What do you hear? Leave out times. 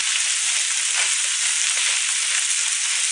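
Hamburg steak patties sizzling in oil in a frying pan.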